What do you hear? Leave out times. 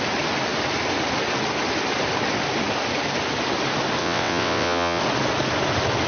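Muddy floodwater of a rain-swollen creek rushing and cascading over rocks, a steady loud din of water.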